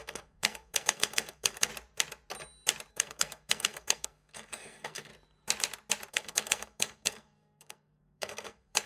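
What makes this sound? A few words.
typewriter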